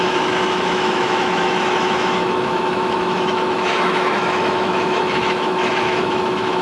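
Steady mechanical hum and whir from a Baxter industrial robot, with two constant tones, as its arm slowly lowers its gripper.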